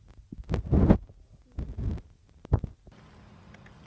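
Low thumps and rustling in three bursts, the loudest about a second in and a sharper knock near three seconds: handling noise from a hand-held phone's microphone.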